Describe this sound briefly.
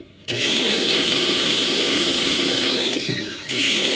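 Electric pressure washer's motor and pump running under load while spraying soap through the soap applicator.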